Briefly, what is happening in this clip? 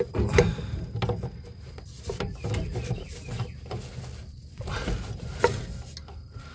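Driveshaft slip yoke being wiggled and pushed by hand in a Chrysler TorqueFlite automatic transmission's tailshaft housing: irregular metal knocks and rubbing as the yoke shifts about in a worn, loose tailshaft bushing.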